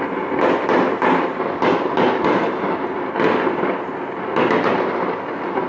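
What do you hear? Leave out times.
Fireworks display going off.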